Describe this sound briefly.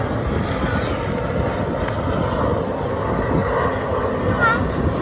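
Steady low rumbling drone.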